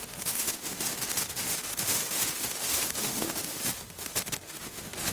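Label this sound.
wind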